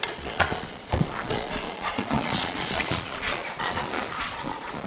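A Rottweiler panting. Scattered knocks and thumps come in between as it moves about with a plastic Jolly Ball.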